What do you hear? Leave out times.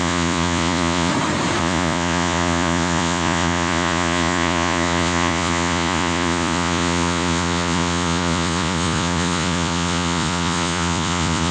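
Maxxi Bimo 102 rice combine harvester's diesel engine and threshing machinery running steadily while it cuts and threshes rice.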